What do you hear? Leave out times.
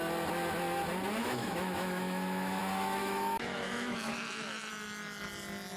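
Rallycross Toyota Corolla's engine heard from inside the cockpit at racing speed, running hard, its revs dipping and climbing again several times, over tyre and gravel noise.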